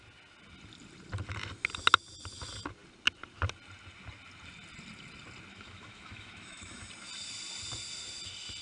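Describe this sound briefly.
Scuba regulator breathing, heard underwater through the camera housing.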